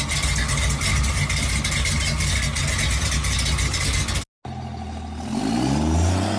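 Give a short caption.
Square-body Chevrolet Scottsdale pickup's engine idling steadily and loudly.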